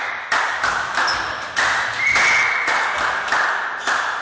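Regular thuds, about one every half to two-thirds of a second, each ringing on in the sports hall's heavy echo.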